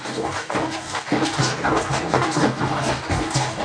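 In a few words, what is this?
water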